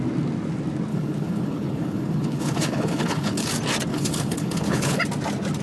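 Vehicle running, heard from inside the cab as a steady low hum. From about two and a half seconds in come a run of sharp taps, and near the end a dog gives two short, high whimpers.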